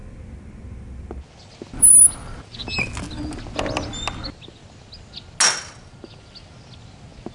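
A low steady hum that cuts off after a second and a half, then a short loud burst and a spell of clattering knocks, then a single sharp crack a little past halfway.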